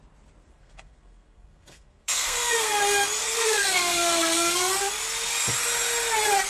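Handheld trim router cutting along the edge of pine posts: a loud, high motor whine whose pitch sags and recovers as it is pushed through the wood. It starts abruptly a little over two seconds in, after a few faint light clicks.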